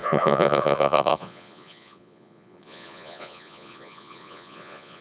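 A man's drawn-out, excited exclamation, then a quiet, steady rasping from a fishing reel being wound in on a rod held up after striking at a bite.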